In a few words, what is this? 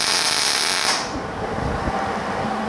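welder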